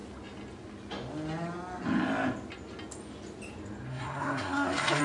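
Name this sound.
cow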